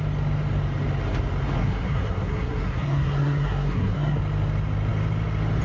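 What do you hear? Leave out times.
An Isuzu Panther driving on the road, heard from inside the cabin. Its engine makes a steady low drone.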